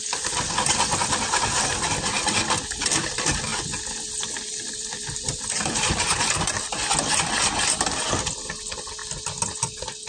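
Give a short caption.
Hot grease sizzling and bubbling in a skillet, a steady hiss.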